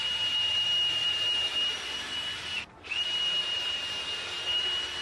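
Power drill driving screws into a 2x4 frame corner: two runs of a steady high motor whine, each just under three seconds, with a brief stop about three seconds in. Each run starts and stops sharply.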